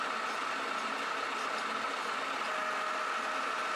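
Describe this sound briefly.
Metal lathe running while a 42 mm carbide hole saw in the tailstock chuck cuts a hole in a spinning metal disc, a loud steady cutting sound with a high ringing tone.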